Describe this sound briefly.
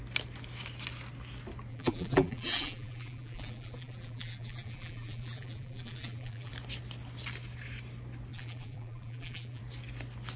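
Wire strippers snipping and stripping thin green insulated hook-up wire.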